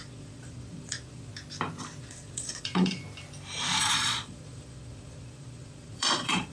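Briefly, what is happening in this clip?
Knife clinking and scraping against a serving tray and a china plate as a flan is cut and a slice lifted out: scattered groups of sharp taps and clicks with a few short scrapes.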